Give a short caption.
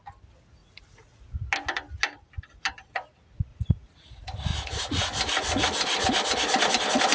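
Small single-cylinder diesel engine of an irrigation water pump being started: scattered clanks and knocks from the hand crank.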